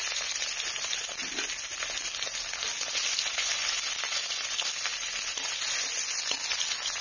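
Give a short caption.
Turmeric-rubbed pieces of catla fish frying in hot oil in an aluminium kadai.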